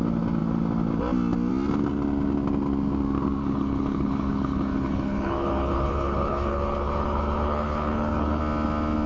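Yamaha R3's parallel-twin engine under way on the road: the note dips and recovers about a second in, steps up around the middle and climbs slowly, then drops near the end.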